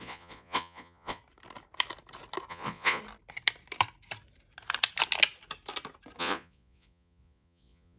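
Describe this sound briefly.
Clear plastic and card packaging handled and opened by hand.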